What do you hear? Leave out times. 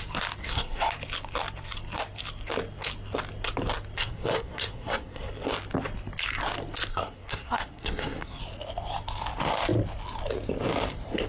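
Close-miked chewing of crispy fried chilies and seeds (chili crisp): a rapid, continuous run of sharp crunches as each mouthful is bitten and chewed.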